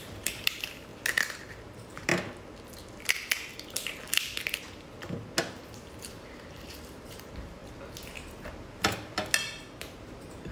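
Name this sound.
prawn shell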